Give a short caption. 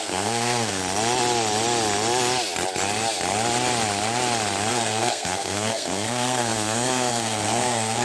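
Stihl 070 two-stroke chainsaw running at full throttle while ripping a log lengthwise. The engine note wavers up and down continuously as the long bar bites and eases in the cut.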